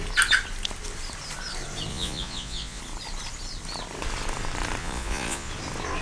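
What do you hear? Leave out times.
A kitten meowing.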